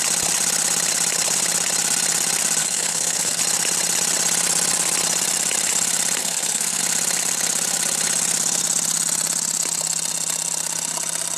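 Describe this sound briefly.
Electric drill spinning a homemade rotary engine prototype as its starter: a steady motor whine with the engine's rapid combustion pops and knocks running through it. The engine fires every turn or every other turn but does not run on its own, which the builder puts down to exploding gases leaking into the carburetor and past the bearings of poorly made parts.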